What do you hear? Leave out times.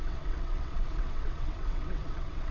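Wind buffeting the camera's microphone.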